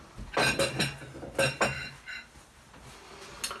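A few sharp clinks and knocks of crockery and cutlery, the loudest about half a second in, a pair around one and a half seconds, and one more near the end.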